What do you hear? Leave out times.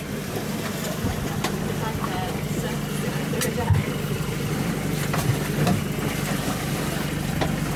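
Longtail boat's engine running steadily under way, a continuous low drone, with a few sharp knocks standing out above it.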